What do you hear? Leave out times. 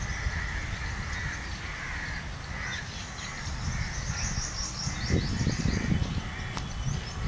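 Outdoor birds calling on and off, with a steady low rumble underneath.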